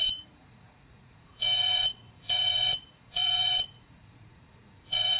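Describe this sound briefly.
Smoke detector set off with its test button, sounding loud, high-pitched beeps in groups of three with a pause between groups: the temporal-three evacuation alarm pattern, four groups in all.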